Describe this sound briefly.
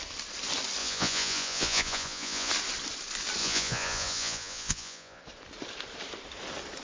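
Mountain bike riding through woodland undergrowth: tyres rolling over leaf litter and twigs and brush scraping along the bike, with many scattered sharp clicks and knocks.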